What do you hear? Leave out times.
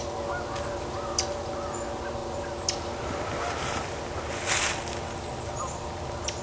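A distant flock of geese calling in a steady, overlapping chorus.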